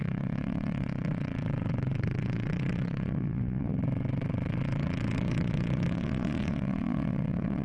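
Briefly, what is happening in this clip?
Onboard sound of a 150 cc go-kart engine running hard at racing speed, its revs rising and falling with the throttle.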